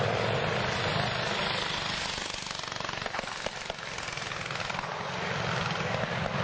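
Antique pre-1910 board track racing motorcycles running flat out past close by. They are loudest at first, fade about two and a half seconds in, then build again toward the end as more bikes come round.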